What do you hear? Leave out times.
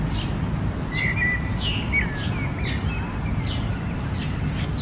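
Small birds chirping outdoors.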